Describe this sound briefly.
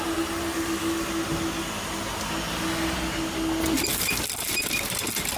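Level crossing barrier hydraulic power unit humming steadily as the barrier booms are raised.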